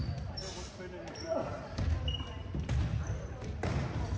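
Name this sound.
volleyball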